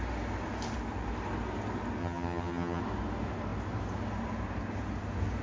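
Steady low machine hum over a constant noisy background, with a few faint clicks.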